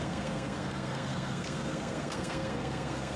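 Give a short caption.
Steady machine hum on an airport apron beside a parked turboprop airliner, several even tones held without change, with a few short sharp taps scattered through it.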